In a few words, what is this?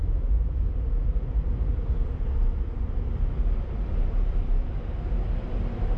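vehicle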